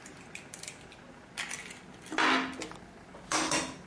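Eggs knocked against the rim of a stainless steel pot to crack them: sharp knocks with a brief metallic ring. The loudest comes about two and a half seconds in, two more follow close together near the end, and faint crackles of shell come between.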